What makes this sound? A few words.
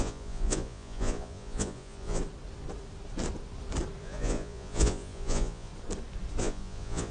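footsteps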